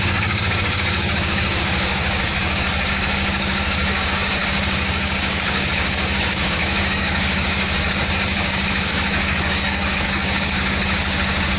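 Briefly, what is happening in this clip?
Band sawmill's drive running steadily at constant speed, an even mechanical hum with no cut being made.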